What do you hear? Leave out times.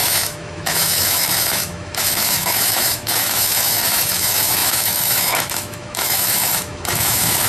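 MIG welding arc from a KOBE MIG-272 PRO welder.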